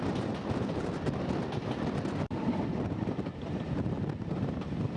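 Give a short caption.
Wind rushing over the microphone from the window of a moving steam-hauled train, with the train's running noise underneath.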